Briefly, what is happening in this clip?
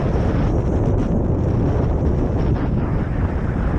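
Loud, steady wind buffeting an action camera's microphone during a fast downhill ride, mixed with a snowboard scraping over groomed snow, swelling and easing as the board turns.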